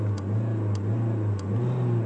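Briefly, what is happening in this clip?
Car engine revved by foot on the gas pedal, heard from the driver's footwell.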